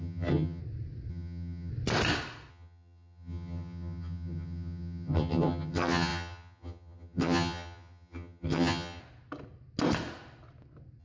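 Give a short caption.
Pneumatic nail gun firing nails into wooden stair treads and risers.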